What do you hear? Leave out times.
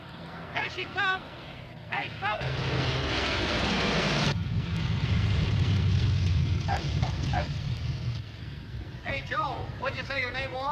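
Propeller airliner's engines running at high power for takeoff.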